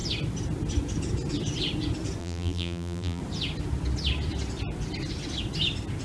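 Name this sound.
bird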